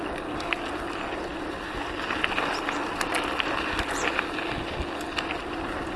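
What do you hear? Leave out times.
Mountain bike rolling along a gravel trail, with tyre crunch, a steady rushing noise, and scattered clicks and rattles from the bike and the bag-strapped action camera jolting over the ground.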